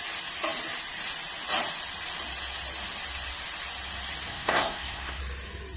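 Sliced vegetables sizzling in oil in a Healux stainless steel pot as they are stirred with a spoon, with a few sharp knocks of the spoon against the pot. The sizzle quietens near the end as the lid goes on.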